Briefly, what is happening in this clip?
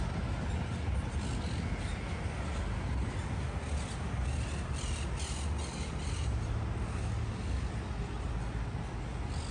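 Steady city street noise of passing traffic.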